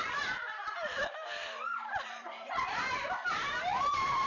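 Several people laughing, snickering and exclaiming over one another, their voices overlapping without clear words.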